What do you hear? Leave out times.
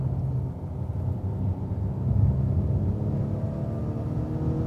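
2021 Acura TLX A-Spec's 2.0-litre turbocharged four-cylinder engine pulling on the road over tyre and road noise.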